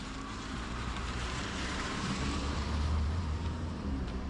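A motor vehicle passing close by on the street, its low engine hum and tyre noise swelling to a peak partway through and then fading.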